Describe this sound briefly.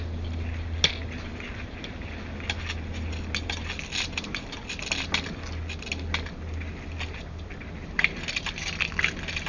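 Glass mirror tiles clinking and ticking under a person's feet as they step across them, scattered sharp clicks.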